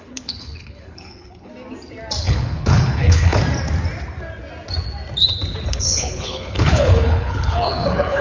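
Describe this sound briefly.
Indoor volleyball play on a hardwood gym court: repeated thuds of the ball being struck and hitting the floor, short high sneaker squeaks, and players' voices calling out, echoing in the gym.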